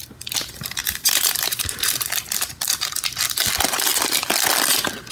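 Plastic wrapper of a baseball trading-card pack being torn open by hand and crinkled, in irregular crackling bursts that are loudest about three to four and a half seconds in.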